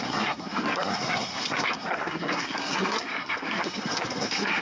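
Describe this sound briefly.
Mountain bike descending a dirt trail at speed: wind buffeting the microphone over tyre noise on the dirt, with frequent sharp clatters and rattles from the bike over bumps.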